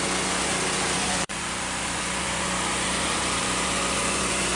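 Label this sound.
engine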